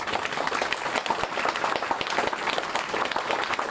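Applause from a small crowd of people clapping, starting abruptly and holding steady.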